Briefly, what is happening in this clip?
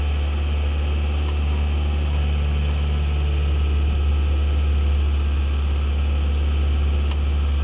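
A vehicle engine idling with a steady low hum, with a few faint clicks over it.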